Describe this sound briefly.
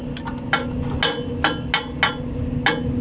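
Air impact wrench on the clutch pressure-plate bolts, run in two short bursts, each winding down with a falling whine as the trigger is released. Between the bursts come several sharp clicks, over a steady low hum.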